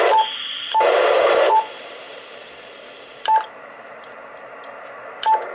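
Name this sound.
radio receiver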